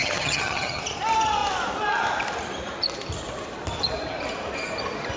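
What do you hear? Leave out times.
Badminton doubles play in a large hall: repeated sharp racket hits on the shuttlecock and footwork on the court floor, mixed with the voices of players and people around the courts.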